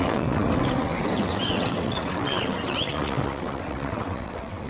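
A large loader bucket dumps a load of earth into a steel dump-truck bed: a loud rush of falling material, strongest about half a second in, then easing off. Under it runs a steady heavy diesel machinery hum, and birds chirp now and then.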